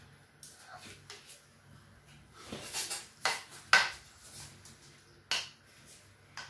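Plastic spoon scraping and knocking against a glass baking dish and a pan while minced-meat sauce is spread, with a few sharp knocks, the loudest about three and four seconds in. A faint steady low hum lies underneath.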